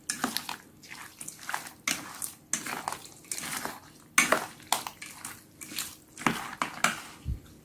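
Metal tongs tossing raw shrimp in a wet chili marinade in a stainless steel bowl: irregular wet squishing and clinks and scrapes of metal against the bowl, a few louder knocks among them.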